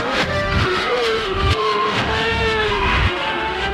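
Vinyl records played through a DJ mixer in a turntable routine: a sustained pitched sound slowly bending down in pitch over a beat of drum hits.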